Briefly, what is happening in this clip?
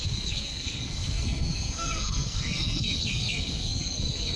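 Several birds chirping, with quick falling chirps and a few longer arched calls, over a steady high-pitched drone of insects. A low rumble of wind on the microphone runs underneath.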